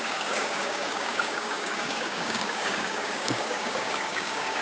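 Shallow rocky stream flowing and trickling steadily over stones, with a few faint ticks.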